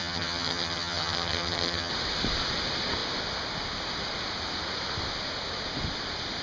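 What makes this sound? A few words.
waterfall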